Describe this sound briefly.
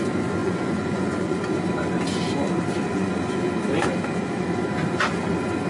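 Steady low hum of equipment and air handling inside a submarine's control room, with faint steady tones and a few sharp clicks.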